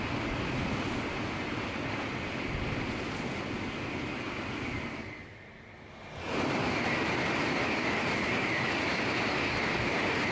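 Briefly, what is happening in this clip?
Two Shinkansen high-speed trains pass one after the other on an elevated viaduct. The first gives a steady rushing noise.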